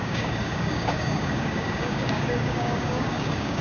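Steady low rumble of a motor vehicle running close by, with a faint steady high whine and a few light clicks.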